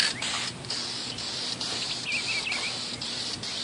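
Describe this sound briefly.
Aerosol spray can hissing as clear coat is sprayed onto a metal wire dish rack, with birds chirping in the background.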